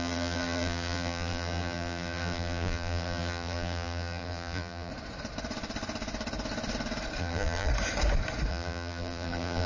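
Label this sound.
motorcycle engine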